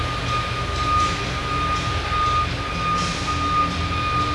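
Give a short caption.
Ice resurfacer's engine running steadily as the machine drives across the rink, a low rumble with a steady high-pitched whine over it.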